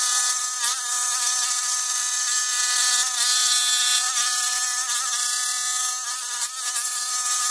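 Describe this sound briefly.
Scroll saw running and cutting a walnut blank.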